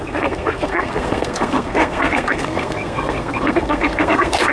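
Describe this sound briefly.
Mallard ducks quacking amid other waterbird calls: short calls repeat throughout.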